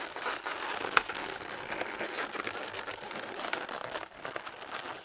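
Inflated latex twisting balloons rubbing and crinkling against each other as they are squeezed and twisted by hand, with a sharp click about half a second in.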